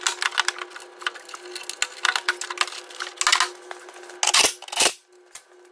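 Thin embossed metal exhaust heat shield crinkling and clicking as it is pushed and adjusted by hand: irregular light crackles with a few louder clicks toward the end.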